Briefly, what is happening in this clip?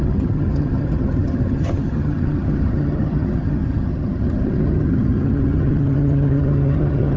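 Car engine and road noise heard from inside the cabin.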